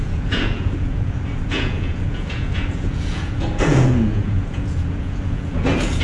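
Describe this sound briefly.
Table eating sounds: a few light clicks and sips from chopsticks, containers and a cup, over a steady low room hum.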